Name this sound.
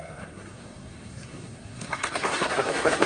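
water splashing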